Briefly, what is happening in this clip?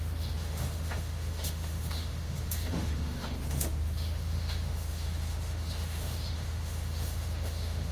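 A boat engine running at idle in a steady low drone.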